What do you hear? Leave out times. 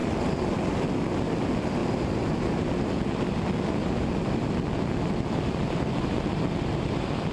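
Steady rush of airflow over a wing-mounted camera, mixed with the Eurostar EV97 microlight's engine and propeller running evenly in flight.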